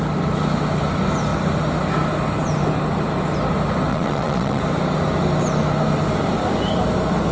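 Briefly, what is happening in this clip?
Hitachi ZX200 hydraulic excavator's diesel engine running steadily as it digs river sediment, with faint short high chirps now and then.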